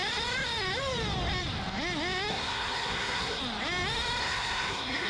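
A 1/8-scale off-road RC buggy's motor heard up close, revving hard. Its pitch drops and climbs back up about five times as the buggy brakes and accelerates through the turns.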